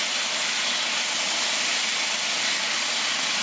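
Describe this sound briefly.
Eurocopter EC135 medical helicopter idling on the ground with its twin turbine engines and rotor running, a steady rushing sound with a high turbine whistle over it.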